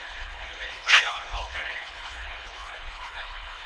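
Voices of people passing by, talking, with one short, loud cry about a second in.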